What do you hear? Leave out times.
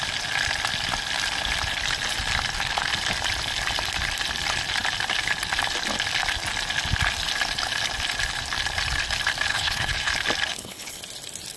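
Breaded chicken pieces deep-frying in hot oil in a camping pot over a campfire.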